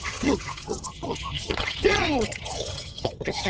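Close-up crunching and biting of sugar-coated candy: a run of short crisp crunches. A brief voice sound with falling pitch comes a little past halfway.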